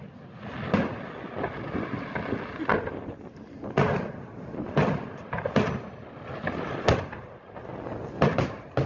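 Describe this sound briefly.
Fireworks display.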